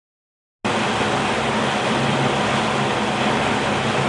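Steady rushing noise with a low hum underneath, cutting in abruptly about a second in.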